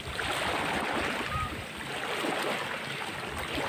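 Small waves washing at the shoreline in shallow water, the wash swelling and fading, loudest about a second in.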